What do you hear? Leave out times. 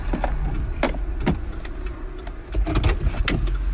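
Car interior noise: a steady low rumble of the vehicle, with about half a dozen sharp knocks and clicks spread through it.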